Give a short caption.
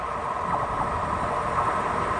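A train passing on the line.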